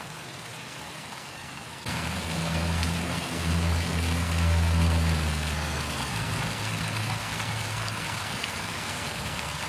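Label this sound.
waterfall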